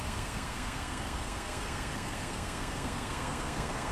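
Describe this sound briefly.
Steady outdoor background noise.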